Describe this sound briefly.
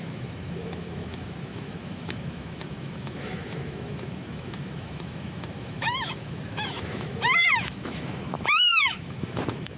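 Newborn white kitten meowing loudly in high cries that rise and fall in pitch.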